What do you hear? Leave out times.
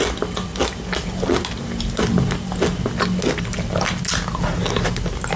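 Close-miked eating: biting into and chewing a battered chicken nugget, with many short, irregular crunches and chewing sounds.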